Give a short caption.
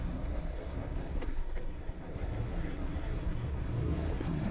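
Onboard sound of a Volvo B7RLE bus's six-cylinder diesel engine heard from inside the cabin: a deep rumble whose pitch rises and falls as the bus speeds up and slows, with rattles and knocks from the body and fittings.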